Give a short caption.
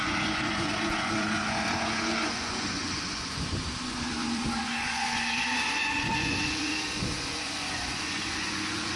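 Race car engine running at speed around an oval, its pitch rising and falling with the throttle.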